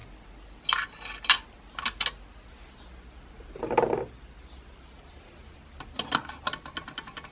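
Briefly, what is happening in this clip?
Small steel parts (nuts, washers and the metal handle bracket) clinking against the chrome-plated body of an antique electric iron as it is put back together: scattered light metal clinks in little clusters.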